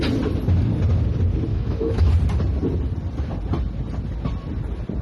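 Passenger train rolling slowly along the track: a steady low rumble of wheels on rail, broken by sharp clickety-clack knocks at uneven intervals as the wheels cross rail joints.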